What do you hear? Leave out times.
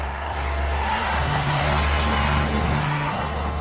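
An SUV drives past close by.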